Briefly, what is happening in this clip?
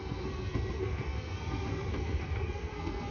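JR East E235-1000 series electric train rolling slowly past along the platform: a steady rumble of wheels and running gear, with a steady whine on top.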